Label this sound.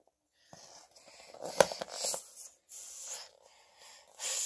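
breath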